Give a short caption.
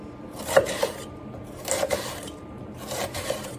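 Kitchen knife slicing an onion on a wooden cutting board.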